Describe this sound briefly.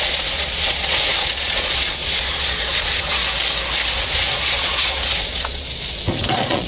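Smash burger patty of ground beef and shredded Parmesan sizzling steadily on a hot cast iron griddle as it is pressed flat under parchment paper with a spatula and a can.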